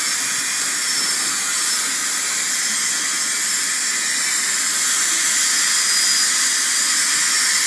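Dental equipment hissing steadily at the patient's mouth during treatment, an even high airy hiss without breaks that grows a little louder in the second half.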